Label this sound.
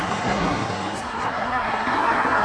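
truck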